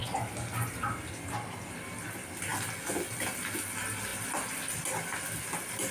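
Food frying in a pan on an induction cooktop, a steady sizzle, with a few sharp clinks of a utensil on metal in the second half.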